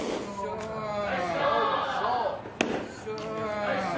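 Wooden mallet pounding steamed glutinous rice (mochi) in a granite stone mortar: two heavy thuds about two and a half seconds apart. Between the strokes the pounders call out in loud, drawn-out shouts.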